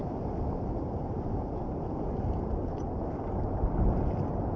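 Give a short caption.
Steady rush of ocean surf washing through shallow water at the shoreline.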